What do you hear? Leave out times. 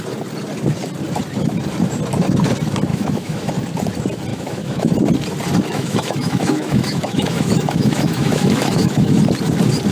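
A harnessed horse's hooves clip-clopping as it pulls a carriage along a dirt track, a continuous uneven run of knocks mixed with the rattle of the carriage and harness.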